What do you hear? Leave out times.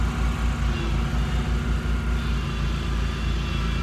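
Lawnmower engine running at a steady drone.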